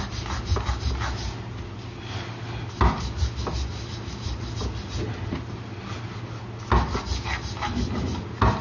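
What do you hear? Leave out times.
Rolling pin rolling out a stuffed paratha on a rolling board: a soft rubbing broken by about five sharp knocks.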